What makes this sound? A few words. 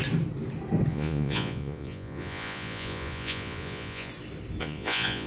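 cutlery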